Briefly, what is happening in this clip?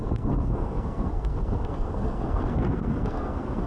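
Wind rumbling on the microphone of a moving mountain bike, with the low shaking of riding over a dirt track and a few sharp clicks and rattles from bumps.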